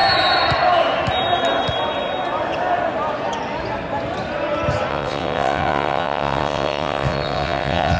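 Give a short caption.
Sports-hall din around a volleyball court: indistinct chatter and calls from players and spectators, with balls bouncing and knocking and short high squeaks, echoing in a large hall.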